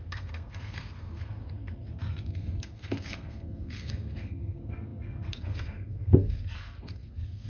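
Paper and cardstock being handled and pressed flat on a cutting mat, with light rustles and scattered soft clicks as a bone folder is run along the edge of a taped paper pocket. There is one louder brief thump about six seconds in.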